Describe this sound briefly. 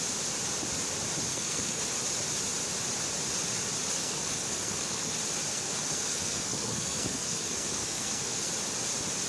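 Steady, loud rushing of glacial meltwater, an even noise of water with no break or change.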